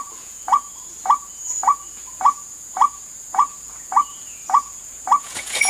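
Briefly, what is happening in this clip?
White-breasted waterhen calls.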